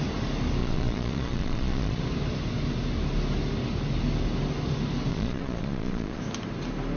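A steady, low rumbling hum of background noise.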